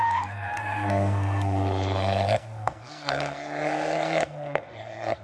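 Race car engine running at high revs with a steady note that breaks off sharply about two and a half seconds in. It comes back at a higher pitch, then drops back again just before five seconds.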